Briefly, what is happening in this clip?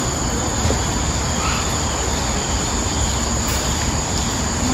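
Crickets trilling steadily in a high, even tone, over a low background rumble.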